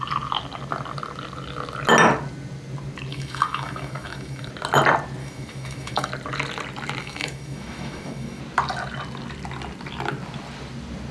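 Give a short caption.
Tea pouring from a glass teapot into two cut-glass tea glasses on glass saucers, in several short pours.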